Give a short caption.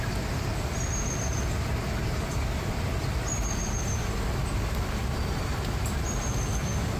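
Steady low background rumble.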